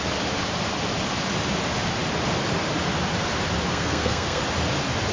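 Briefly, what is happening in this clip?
Steady rushing of a small stream cascading down a narrow rock gorge.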